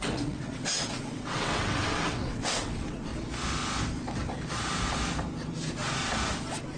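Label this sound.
carving tool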